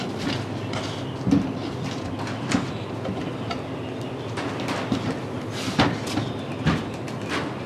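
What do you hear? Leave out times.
Circular saw making a long cut through a sheet of plywood.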